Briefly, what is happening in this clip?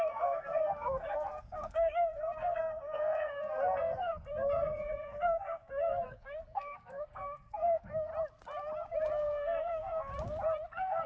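A pack of beagles baying continuously, many voices overlapping: the hounds are in full cry on a swamp rabbit's scent trail.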